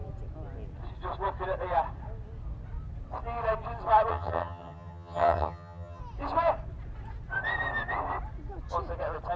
Burniston, UK - Falconry display ... Burniston and District Show ...
Smudge the American barn owl ... falconer with radio mic through the PA system ... lavalier mics clipped to baseball cap ... warm sunny morning ...
29 August 2016, 11:15